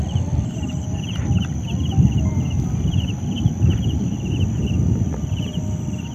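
Insects chirping in a quick, even rhythm of about three chirps a second, over a continuous high-pitched buzz and a low rumble.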